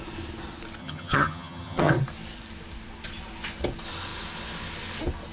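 Kitchen bottles and containers being handled on a countertop: two sharp knocks a little over a second apart, then a few lighter clicks and a brief soft hiss about four seconds in.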